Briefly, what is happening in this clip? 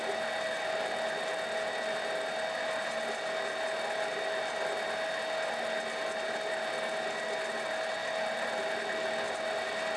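Mini lathe running at a steady speed with a constant high whine.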